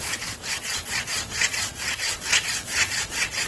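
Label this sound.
hand saw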